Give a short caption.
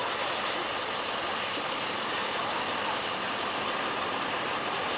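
City-bus diesel engine of an NJ Transit NABI 40-SFW running in street traffic.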